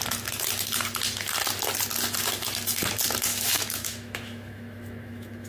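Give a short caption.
Foil wrapper of a Magic: The Gathering collector booster pack crinkling and tearing as it is ripped open and peeled back from the cards.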